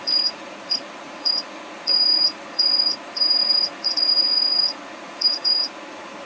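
Multimeter in continuity mode beeping as its probes touch the pads of the tiny filters near a Nintendo Switch's P13USB chip: about a dozen high-pitched beeps in an irregular run, some brief, some held most of a second. Each beep means the two pads touched are connected.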